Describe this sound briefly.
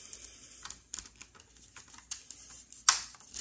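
Light, scattered clicks and taps from handling the plastic slot car track and the continuity tester's clip as it is moved to the next rail section.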